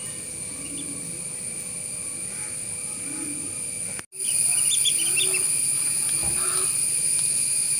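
Ducklings peeping in short high chirps over a steady, high-pitched drone of insects. The sound drops out for an instant about halfway through, then comes back louder.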